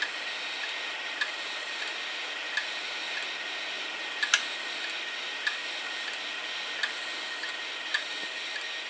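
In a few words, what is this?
hard drive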